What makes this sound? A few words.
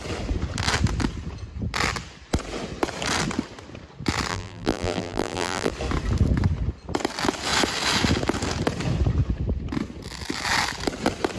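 fireworks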